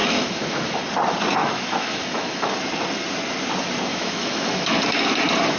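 Scattered knocks and scuffs of actors moving about on a wooden stage, over the steady hiss of a hall, with a few sharper knocks early on and a cluster near the end.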